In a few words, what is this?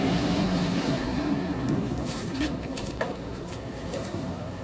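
engine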